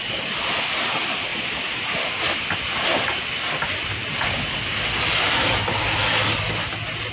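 Dry rice grains rustling and hissing as hands sweep and spread them across a round bamboo tray, with a few light clicks of grains and fingers against the tray. The rustling swells louder a little over halfway through.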